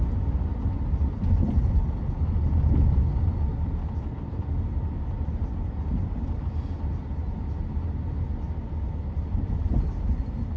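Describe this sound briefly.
Car driving, heard from inside the cabin: a steady low rumble of road and engine noise that swells a little now and then.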